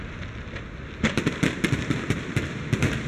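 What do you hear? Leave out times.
Aerial fireworks display: a dense, continuous run of shell bursts and crackling bangs.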